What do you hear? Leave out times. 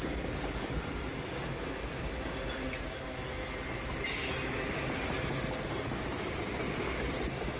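Freight train of autorack cars rolling past at close range: a steady, loud rumble of steel wheels on rail, with a thin wheel squeal running through it.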